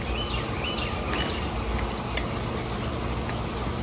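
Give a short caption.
Steady trickle of running water, with a low hum underneath and a couple of sharp clicks.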